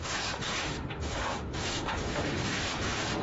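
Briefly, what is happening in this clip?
Paintbrush stroking clear satin top coat onto a rusty metal milk can: a faint series of soft bristle-on-metal brushing strokes.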